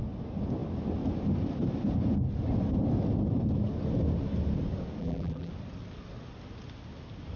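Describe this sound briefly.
Rolling thunder rumbling low and uneven.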